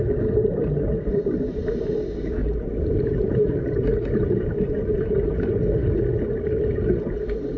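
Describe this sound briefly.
Underwater sound of a diver breathing through a scuba regulator.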